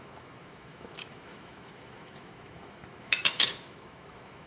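A brief clatter of hard clicks about three seconds in as the Raspberry Pi, with its DAC board on top, is set down on a countertop, with a faint click a couple of seconds earlier.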